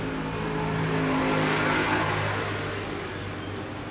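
A motor vehicle's engine passing by, growing louder to a peak about two seconds in and then fading.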